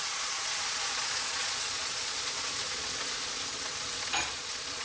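Stir-fried vegetables and sauce sizzling steadily in a hot wok as water is added. There is a single light knock about four seconds in.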